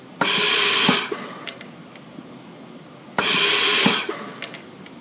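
Bird Mark 8 pneumatic respirator delivering two machine breaths about three seconds apart into a test lung. Each breath starts with a click, hisses with gas flow for just under a second, and ends with a click as it cycles off, followed by a few faint ticks. The flow rate is set at 25, giving an inspiratory time of about one second.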